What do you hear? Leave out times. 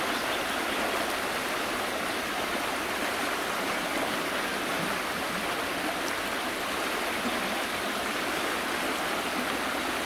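Fast spring floodwater of a small river rushing steadily over and around fallen tree trunks, a continuous even roar of rapids.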